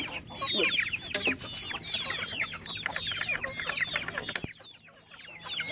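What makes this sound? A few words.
chickens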